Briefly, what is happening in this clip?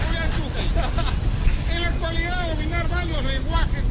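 Speech: a voice talking over a steady low background rumble.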